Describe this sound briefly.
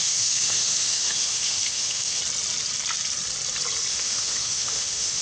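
Pejerrey fish frying in hot oil.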